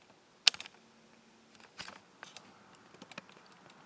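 A few light clicks and taps: one sharp click under a second in, then scattered softer ones.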